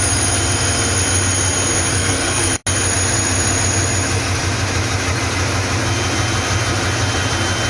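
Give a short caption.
Heavy vehicle engine running steadily with a deep, even hum.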